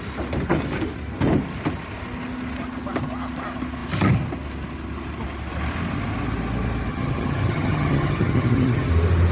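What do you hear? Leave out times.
Mack LEU rear-loader garbage truck's diesel engine running, its pitch rising and falling.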